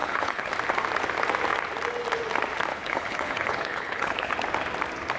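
A seated audience of schoolchildren and adults applauding: many hands clapping at once, with a few sharp single claps standing out.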